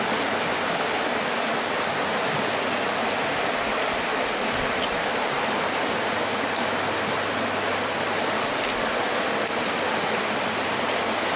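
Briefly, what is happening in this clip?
Rushing river rapids: white water running steadily over rocks, an even, unbroken wash of noise.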